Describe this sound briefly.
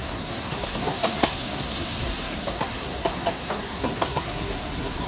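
Woodpecker pecking into the wooden siding of a house: sharp taps in short irregular clusters of a few pecks each, not a drumming roll, as it chips a hole in the board. A steady hiss lies under the taps.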